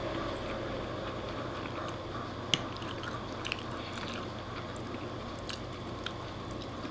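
A man chewing a mouthful of creamy spaghetti, with wet mouth sounds and scattered small clicks, while a metal fork twirls more pasta on a wooden plate.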